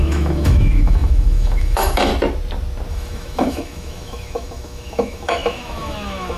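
A handful of light clacks and knocks from a gloved hand and tools on plastic engine parts while the plastic oil filter housing cap on top of a 3.2-litre V6 is unscrewed by hand. The loudest is a sharp clack about one and a half seconds in.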